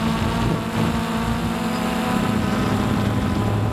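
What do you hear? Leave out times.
Multirotor drone's electric motors and propellers humming steadily, heard from the drone's own camera.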